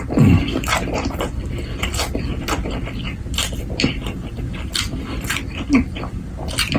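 Close-miked chewing: a run of short, sharp mouth clicks and smacks, with a short low hum about half a second in.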